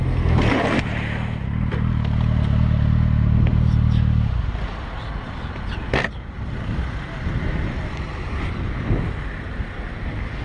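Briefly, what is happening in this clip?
A vehicle engine drones loudly at a low, steady pitch that drops in steps, with a few sharp knocks.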